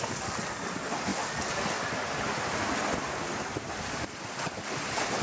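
Rushing water of a log flume channel mixed with wind buffeting the microphone as the log boat moves along, a steady dense rush of noise.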